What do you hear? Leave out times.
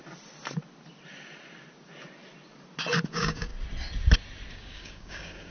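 Handling sounds of a brass hand oil-extractor pump being fitted onto an engine's dipstick tube.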